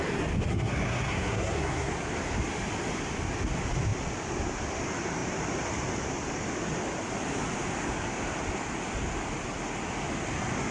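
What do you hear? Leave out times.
Steady rush of turbulent floodwater pouring out below the Chao Phraya Dam's open gates during a heavy release, with gusts of wind on the microphone.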